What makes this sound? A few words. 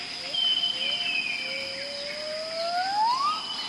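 birds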